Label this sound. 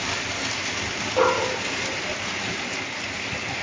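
color sorter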